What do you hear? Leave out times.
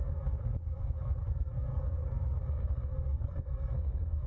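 Loud, steady wind buffeting on the microphone of a camera mounted on a road bike's handlebars, mixed with the rumble of the tyres rolling on asphalt.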